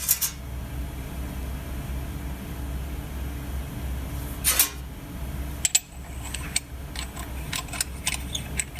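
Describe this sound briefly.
Steady low hum of a running cabinet fan, with scattered small clicks and clinks from the PDS-1000/He's macrocarrier assembly being handled: a white plastic plate with a threaded brass ring.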